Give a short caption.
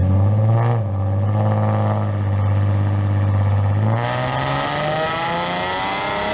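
2004 Infiniti G35 sedan's VQ35DE V6 running through a Greddy cat-back exhaust with test pipes. The engine is revved in short blips and held briefly.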